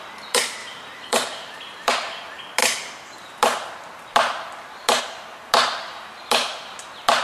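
A camp knife chopping into a six-inch oak limb: about eleven sharp strikes at a steady pace of roughly one every three-quarters of a second, each fading quickly.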